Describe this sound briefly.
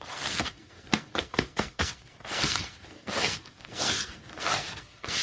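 Gloved hands rubbing and patting briskly over clothing in a pat-down search.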